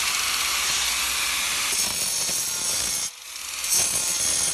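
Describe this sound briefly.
Ryobi angle grinder cutting V-grooves into a granite stone.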